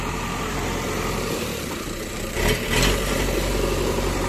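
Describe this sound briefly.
JCB 3DX backhoe loader's diesel engine running under load while it works the loader.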